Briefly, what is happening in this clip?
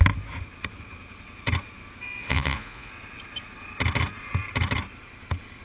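Quad bike engine running with a steady low hum.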